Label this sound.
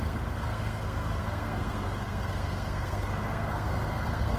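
tractor engine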